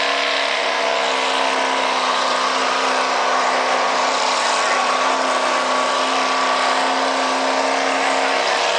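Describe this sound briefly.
Open-rail mini rod pulling tractor's supercharged engine running hard under load as it drags the weight-transfer sled, a loud, steady blare that holds its pitch with small dips.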